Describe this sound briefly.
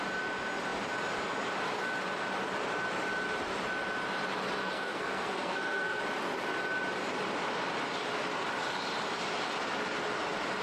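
Jet engines of a Japan Airlines Airbus A350 (Rolls-Royce Trent XWB) running at idle on the ground.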